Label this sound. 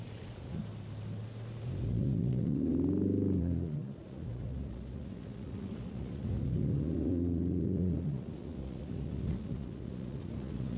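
car engine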